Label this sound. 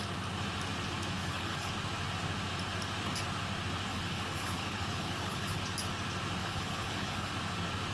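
hand tools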